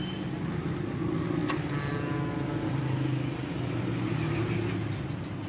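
Steady rumble of street traffic from passing vehicle engines, with a single sharp click a little under two seconds in.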